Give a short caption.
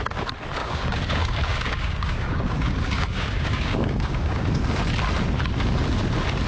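Wind buffeting a head-mounted action camera's microphone as the skier picks up speed, with skis scraping and chattering over hard, crusty snow.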